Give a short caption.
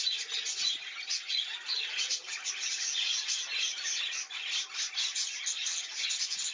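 Aviary birds chattering and squawking without pause, over the steady splash of a small bird fountain's pump-driven jet, in which a canary is bathing.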